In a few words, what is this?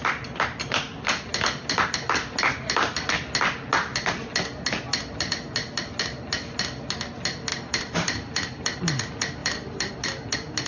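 clapping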